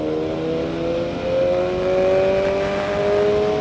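Sport motorcycle engine pulling steadily under throttle, its note rising slowly as the bike speeds up, with a brief break in the note near the end like a gear change. Wind rush runs underneath.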